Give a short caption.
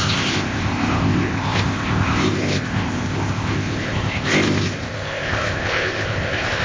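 A pack of motocross bikes racing, many engines running hard at once, their overlapping notes wavering up and down.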